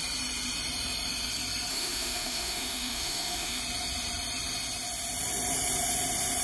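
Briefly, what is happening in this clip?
A miniature ride-on live-steam locomotive hissing steam steadily.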